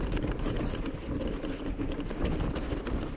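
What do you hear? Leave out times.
Wind buffeting the microphone of a mountain bike riding fast down a muddy forest trail, with tyres rolling over dirt and stones and the bike rattling and knocking over bumps. The rush rises and falls as the speed changes.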